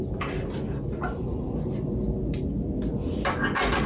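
Low steady room hum with a few faint taps, then metal clinking and rattling near the end as a steel extension rail and its carriage bolt are fitted to a bench-grinder sharpening jig.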